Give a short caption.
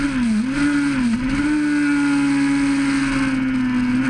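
Honda CBR600RR sportbike's inline-four engine running hard at high revs, with wind rush over the onboard microphone.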